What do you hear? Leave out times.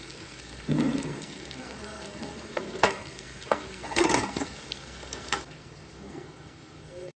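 A spatula stirs and scrapes a thick masala in a pot while chicken pieces sizzle steadily as they fry in hot oil. Occasional sharp knocks and scrapes of utensils against the cookware come through.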